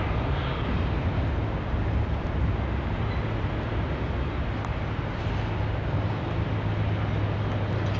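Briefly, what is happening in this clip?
Distant Airbus A380-842's four Rolls-Royce Trent 972 jet engines running with a steady low rumble.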